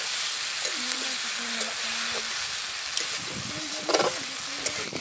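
Sliced onion, tomato, green chilli and egg sizzling steadily in oil in a metal wok, stirred with a metal spatula that clicks and scrapes against the pan a few times.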